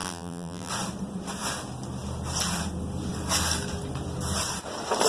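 Push broom's stiff bristles scraping and swishing across a concrete patio in repeated strokes, roughly one a second.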